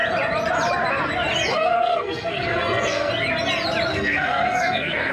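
Dense chorus of many caged songbirds, white-rumped shamas (murai batu) among them, singing at once: overlapping whistles and rapid up-and-down sweeps, with several low buzzy trills about a second long running underneath.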